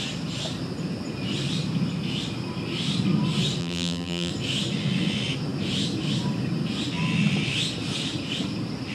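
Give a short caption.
Small birds chirping rapidly and continuously, over a low background murmur.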